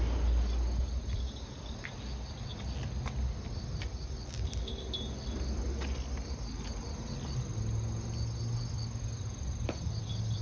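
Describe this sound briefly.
Insects chirping in a steady, pulsing high trill.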